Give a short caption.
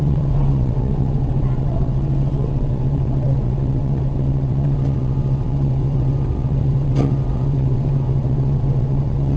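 Onboard an Orion VII NG hybrid transit bus as it slows to a stop.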